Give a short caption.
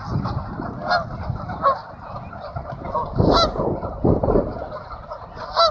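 A large flock of geese on the water honking continuously, many overlapping calls at once.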